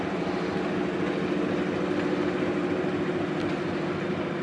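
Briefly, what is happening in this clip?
SM42 diesel shunting locomotive running light at low speed, its diesel engine running with a steady drone.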